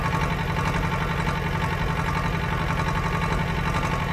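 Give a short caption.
An engine running steadily at one even speed, with no change in pitch or loudness.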